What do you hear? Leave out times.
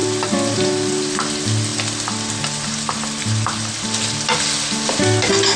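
Wooden spatula stirring in a nonstick wok of simmering ground pork, corn and diced carrot, with scattered sharp clicks from the spatula against the pan and bowl over a soft sizzle.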